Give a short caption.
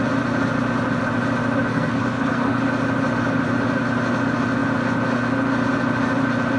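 Small metal lathe running steadily with its spindle turning at a slow 70 RPM: a constant motor-and-gear hum with a higher steady whine over it.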